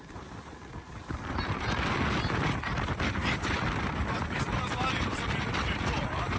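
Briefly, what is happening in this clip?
Wind buffeting the microphone over the rush of a rigid inflatable boat running fast across open water under a 60 hp outboard, with children's shouts.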